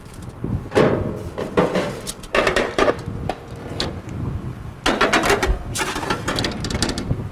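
Metal clanks and rattles of an oven rack and a sheet tray being slid into a home oven, with the oven door knocking. The clanks are separate, with a quick run of clicks about two and a half seconds in and a longer clatter past the middle.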